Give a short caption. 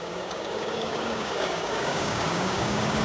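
Off-road 4x4 engine revving in surges.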